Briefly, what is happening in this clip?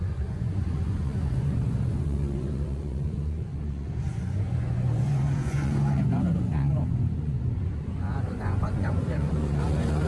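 Kubota L1-33 tractor's diesel engine running.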